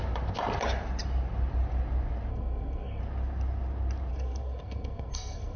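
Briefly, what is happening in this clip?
Kitchen scissors snipping the fins and head off a small red mullet.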